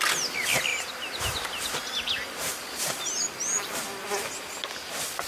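Bush ambience: insects buzzing steadily, small birds chirping in short quick notes, and a few brief crackles.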